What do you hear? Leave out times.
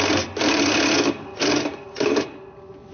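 Cordless drill-driver with a socket spinning the 33 mm nut clockwise off a GE washer's basket hub: a few clicks.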